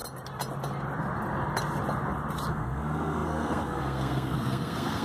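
Car engine running and road noise heard from inside the moving car with a window open; the engine note shifts about halfway through.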